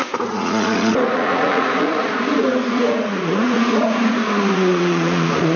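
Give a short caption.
Racing car engines at full throttle, their pitch climbing through each gear and dropping sharply on shifts and braking downshifts, one car after another with abrupt changes between them: a closed-wheel sports prototype, a Porsche 911 race car and a historic single-seater.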